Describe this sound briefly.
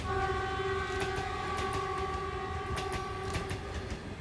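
A DF11 diesel-electric locomotive hauling a passenger train approaches and passes.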